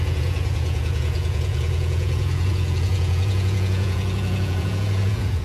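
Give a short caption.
Freshly rebuilt Ford 360 FE V8 running in a Dentside pickup, its pitch rising and falling.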